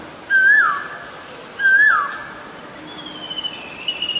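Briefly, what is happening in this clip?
Animal calls in the open.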